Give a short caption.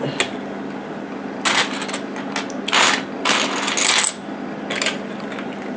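Plastic Lego bricks clicking and clattering as a hand rummages through a loose pile of pieces.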